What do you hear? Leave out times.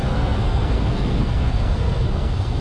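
Wind rushing over the camera microphone as a road bike rides at speed on a wet road: a steady, loud, low rumble with a few small knocks.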